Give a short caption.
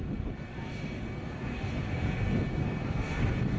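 Jet engine noise from an aerobatic display jet flying overhead.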